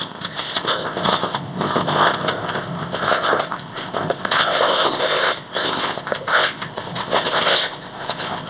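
Paper crinkling and rustling with irregular sharp crackles as a wrapped gift is opened by hand.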